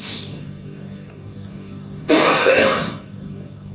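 A person clears their throat with a short, two-part cough about two seconds in, over a steady low hum.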